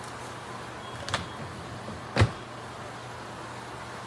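Metal tongs knocking against a skillet while tossing spinach: a light tap about one and a half seconds in and a sharper knock a little past halfway, over a steady low hiss.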